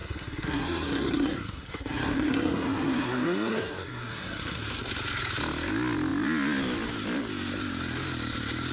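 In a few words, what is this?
dirt bike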